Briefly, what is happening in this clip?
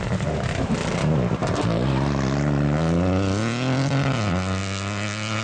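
A rally car's engine accelerating hard through the gears, its pitch climbing and dropping back at each shift.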